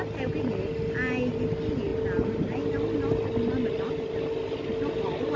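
Steady drone of a boat engine running on the river, holding one even pitch throughout, with indistinct voices talking over it.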